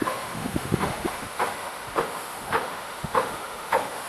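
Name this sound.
footsteps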